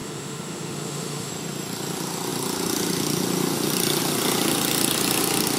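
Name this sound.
vehicle engine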